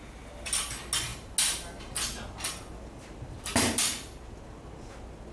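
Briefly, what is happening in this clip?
Metal clinks and clanks of weight plates being slid onto a steel barbell sleeve and fastened: a string of about seven sharp clinks.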